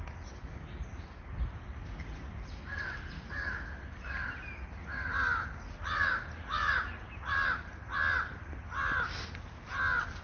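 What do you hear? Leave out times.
A crow cawing.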